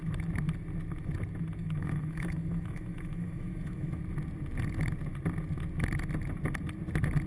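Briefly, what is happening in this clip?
Four-wheel-drive's engine heard from inside the cabin, running steadily with a low drone while driving a rough bush track. Frequent short knocks and rattles come from the vehicle jolting over the track.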